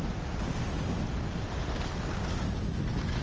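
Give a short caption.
Wind buffeting the camera microphone while skiing downhill, mixed with the steady hiss of skis sliding over packed snow.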